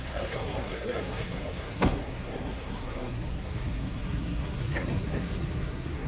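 Bystanders' voices at a roadside over a steady low rumble of vehicle engines and traffic, with one sharp knock about two seconds in.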